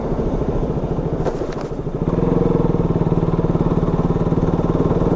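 Sport motorcycle's engine running steadily as it is ridden along. About one and a half seconds in, a few clicks and a short dip break the sound, and then the engine settles into an even, steady note.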